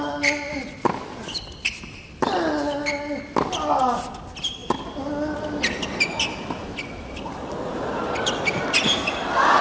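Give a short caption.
Tennis rally on a hard court: repeated racket strikes on the ball and ball bounces, with players grunting on their shots and shoes squeaking.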